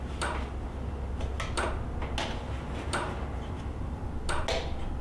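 Irregular sharp metal clicks and taps, about seven in all, from a clamp-on heat lamp's clamp and bolt being handled as a replacement bolt is fitted.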